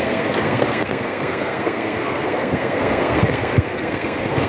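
Rushing river water over rocky rapids, close and steady, with a few dull thumps in the second half.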